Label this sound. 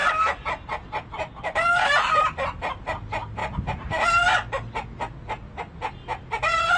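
chicken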